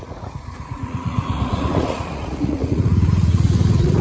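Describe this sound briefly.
Royal Enfield Bullet's single-cylinder engine running under way, heard from the pillion seat.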